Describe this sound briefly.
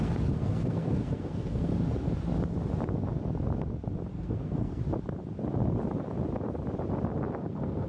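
A car driving slowly through a concrete parking garage.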